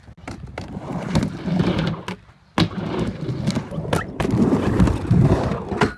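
Skateboard wheels rolling on a wooden mini ramp, the rumble swelling and fading with each pass, with several sharp clacks and knocks of the board on the ramp.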